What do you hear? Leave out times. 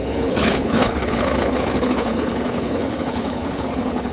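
Honda RC213V MotoGP bike's V4 engine running.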